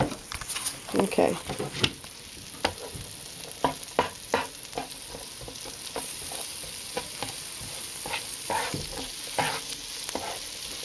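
Chopped bell pepper and garlic sizzling in melted butter on a flat griddle, with a spatula scraping and tapping against the griddle surface in quick, irregular strokes. The sizzle grows slightly louder as the stirring thins out.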